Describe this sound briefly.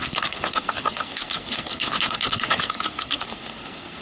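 Gloved hands rubbing and brushing along a rotten pine log, with small crackles and scratches from crumbling wood and bark. It comes in bouts.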